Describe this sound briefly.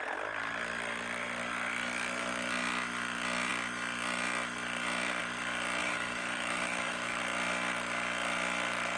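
Hilti brushless cordless impact driver hammering continuously as it drives a 4-inch lag screw into a wooden log with no pilot hole, working steadily under heavy load.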